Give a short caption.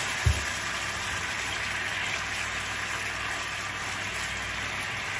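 Minced garlic frying faintly in a nonstick pan.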